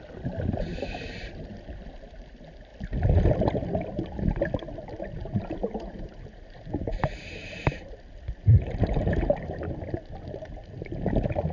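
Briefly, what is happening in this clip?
Muffled underwater sound picked up by a camera in its housing.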